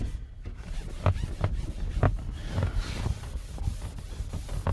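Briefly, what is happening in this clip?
Fine 000 steel wool scrubbing the wet inside of a car's rear window over the dot-matrix band, a continuous scratchy rubbing with many small irregular clicks. The glass is being scuffed clean so the window film will stick well.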